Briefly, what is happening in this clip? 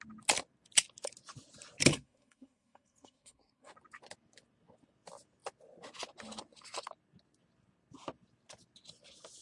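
Trading-card packaging and cards being handled by hand: a string of sharp clicks and taps with short spells of rustling and sliding.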